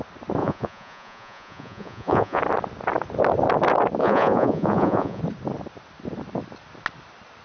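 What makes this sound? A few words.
wind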